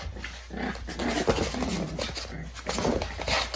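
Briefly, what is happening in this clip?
Seven-week-old miniature schnauzer puppies play-fighting, making short, scattered growls and whines.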